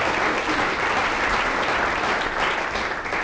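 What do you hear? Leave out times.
Theatre audience applauding.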